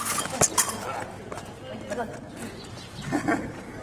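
Steel rapier blades striking together: a few sharp metallic clinks in the first second of the exchange, followed by short raised voices.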